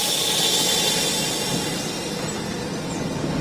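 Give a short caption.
Electric tram pulling away from a stop.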